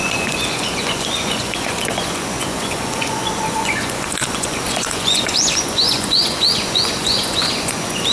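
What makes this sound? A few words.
cat eating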